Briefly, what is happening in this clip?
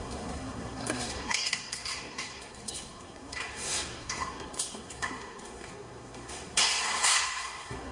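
Scattered metal clinks and knocks of steel jack stands and a hydraulic floor jack as the front of a car is lowered onto the stands.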